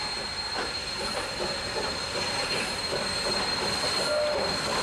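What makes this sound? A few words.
steam locomotive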